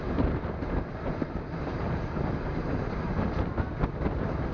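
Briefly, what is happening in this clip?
DR1A diesel multiple unit running at speed, heard through an open carriage window: a steady rumble of wheels on rail and engine.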